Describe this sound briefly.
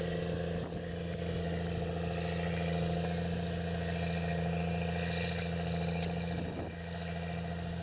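Challenger MT765B rubber-tracked tractor's diesel engine running steadily under load while pulling a seven-furrow Gregoire Besson plough through the ground: a constant low drone.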